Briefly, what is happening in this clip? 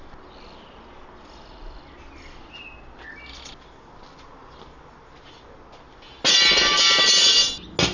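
Small birds chirping.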